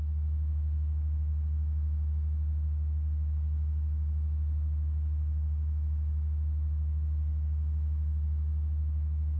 Rhein, Köln Deutz, Germany - ship engine, multiple drone
passenger ship idling at the landing stage, deep engine drone
(Sony PCM D50, DPA4060)